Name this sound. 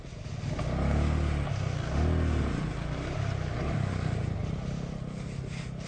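motorcycle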